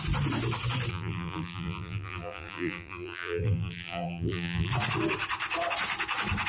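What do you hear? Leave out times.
Coloured pencil rubbing back and forth on paper in quick strokes as an area is shaded in grey, faint.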